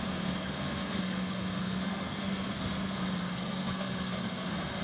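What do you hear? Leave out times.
Self-propelled corn harvester running in a maize field.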